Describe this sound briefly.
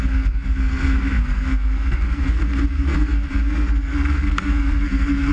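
Skoda Forman car driving at a steady cruise, its engine holding an even drone over a constant low rumble of road and wind noise.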